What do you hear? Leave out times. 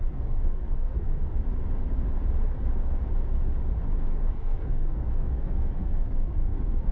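Suzuki Every Wagon kei minivan driving in heavy rain.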